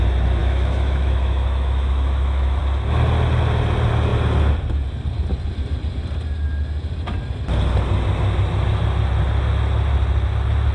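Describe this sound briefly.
Chevrolet Suburban's V8 engine running and revving under load as the truck pushes through deep snow, the pitch rising and falling, in several short clips cut together.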